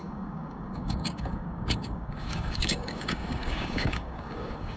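Dry twigs and brush crackling and snapping with scattered sharp clicks and short scrapes as someone moves through them. The loudest is a knock about four seconds in.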